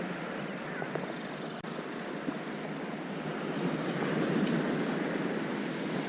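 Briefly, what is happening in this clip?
Small waves breaking and washing up a sandy beach: a steady rush of surf.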